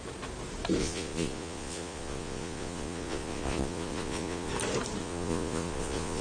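Weimaraner nosing and sniffing at an empty plastic food bowl, with a few sharp knocks, the loudest about half a second in and another about three and a half seconds in.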